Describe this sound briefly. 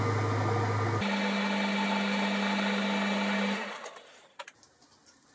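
Metal-turning lathe running steadily with a nylon bush spinning in its four-jaw chuck, a steady motor hum.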